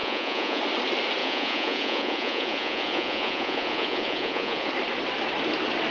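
Heavy rain falling steadily, with the coaches of a passing passenger train rolling by under it.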